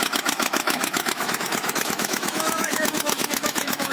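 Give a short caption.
Diesel engine of a small Sonalika tractor running with a steady, rapid chugging as the tractor climbs stone steps.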